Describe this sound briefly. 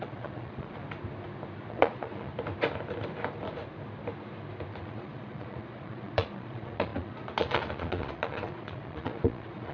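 A clear hard-plastic box being handled and turned over, giving irregular sharp clicks and taps.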